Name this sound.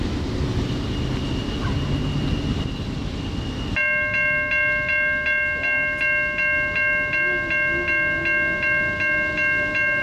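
railroad bell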